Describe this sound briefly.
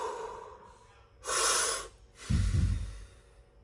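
A man doing a patterned breathing exercise, breathing audibly in and out through his mouth and nose in turn.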